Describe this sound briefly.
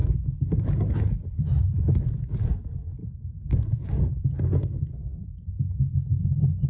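Stream water flowing past a submerged camera, heard from underwater.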